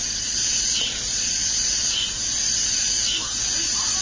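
Steady background hiss with a low hum underneath, even and unchanging, with no speech.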